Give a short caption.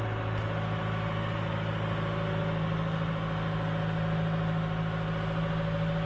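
Diesel engine of a 120 excavator running steadily under work, with a constant even drone and no change in pitch.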